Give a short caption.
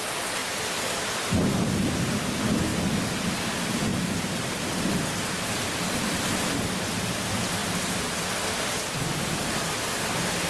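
Heavy downpour of thunderstorm rain, steady throughout.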